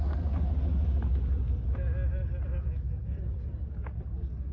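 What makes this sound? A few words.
car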